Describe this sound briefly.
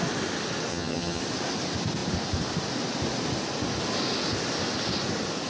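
Muddy floodwater of a river in spate rushing, a loud steady wash of water noise.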